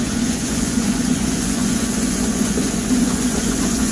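Steady low mechanical hum with a light hiss and no change in level.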